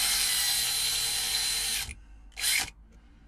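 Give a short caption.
Electric drill drilling out the rivet that holds a diecast toy car's baseplate: a string of short trigger bursts.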